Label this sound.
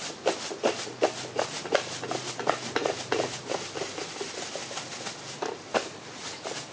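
monkeys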